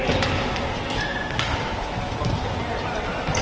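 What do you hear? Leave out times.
Badminton rackets striking a shuttlecock in a rally.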